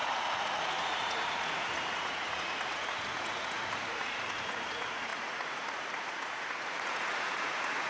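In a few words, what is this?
applause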